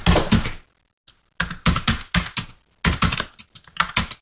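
Computer keyboard typing: quick key clicks in bursts separated by short pauses, then one last single click near the end.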